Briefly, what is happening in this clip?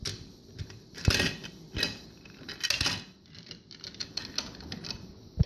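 Small plastic toy cars and figurines clicking, knocking and scraping against a tabletop as a child handles them, in scattered taps with a few louder scrapes.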